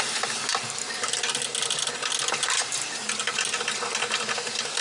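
Small irregular clicks and scrapes of screws being driven through a graphics card's rear bracket into a metal PC case.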